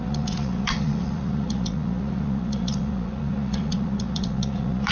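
Computer mouse and keyboard clicks: a dozen or so light, separate clicks at irregular intervals over a steady low hum, with a short rustling noise near the end.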